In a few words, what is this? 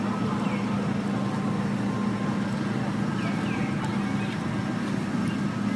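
ambient noise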